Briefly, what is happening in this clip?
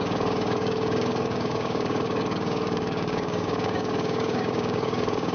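Outrigger fishing boat's engine idling, a steady, unchanging hum.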